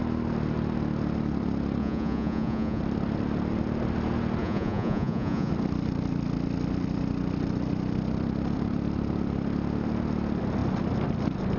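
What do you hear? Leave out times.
Briggs & Stratton LO206 single-cylinder four-stroke kart engine heard from on board at racing speed.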